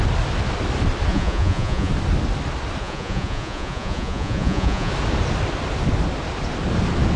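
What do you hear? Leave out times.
Wind buffeting the microphone in a heavy, gusting low rumble.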